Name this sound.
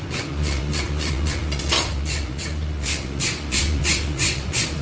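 fish scaler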